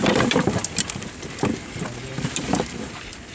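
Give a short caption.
Water splashing and dripping as a mesh fish trap is hauled up out of the river over the bow of a small wooden boat.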